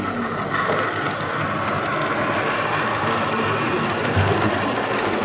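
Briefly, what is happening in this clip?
OO gauge model of a green diesel multiple unit running along the layout's track.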